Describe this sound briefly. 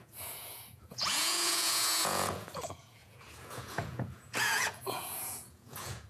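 Cordless drill driving screws through a metal Z closure into the wall.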